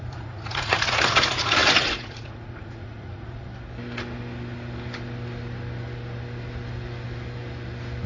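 Dongjuk clams (Mactra veneriformis) poured into a pan of boiling water, the shells clattering against each other and the pan for about a second and a half.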